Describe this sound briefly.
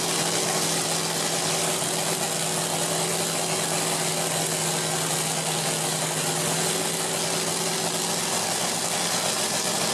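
Rebuilt dragster engine running on its first fire-up, a steady loud idle.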